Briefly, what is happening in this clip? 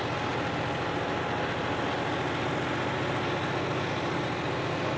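John Deere 5405 tractor's modified turbo diesel engine running steadily under heavy load, pulling ploughs through hard ground with the tyres slipping. A steady high whine sits above the engine note.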